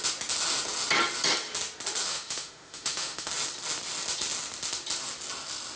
Simple welding with a few thumps of the hammer on the metal.